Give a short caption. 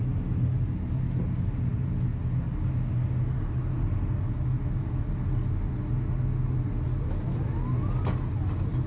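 Steady low droning hum of an indoor shooting range.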